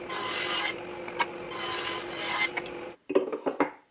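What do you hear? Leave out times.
Homemade plywood 6x48-inch belt sander running with a steady hum, wood sanded against the belt in strokes with brief pauses.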